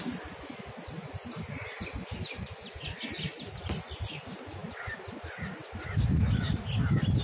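Birds chirping in short calls over an uneven low wind rumble on the microphone that swells strongly about six and a half seconds in, with a few sharp clicks.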